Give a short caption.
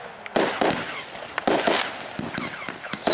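An 88-shot consumer firework battery (cake) firing its shots in quick succession, each a sharp launch bang with crackling bursts.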